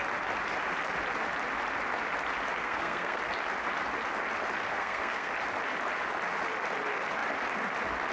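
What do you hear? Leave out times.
Theatre audience applauding.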